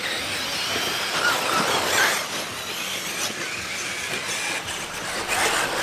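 Electric RC buggies racing on a dirt track: high motor whines that rise and fall in pitch as the cars speed up, slow and pass, over a steady hiss.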